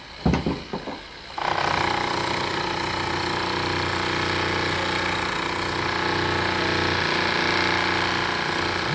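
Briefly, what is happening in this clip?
Corded electric demolition hammer running with its chisel point breaking up brick and concrete.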